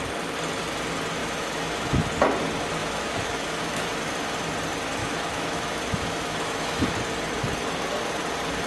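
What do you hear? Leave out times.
Large caged electric fan running with a steady whir and a faint hum, with a few soft clicks now and then.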